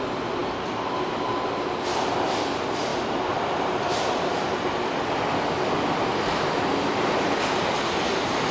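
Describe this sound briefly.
Toyo Rapid Railway 2000 series electric train running in an underground station, with steady wheel and track rumble and a few sharp clicks.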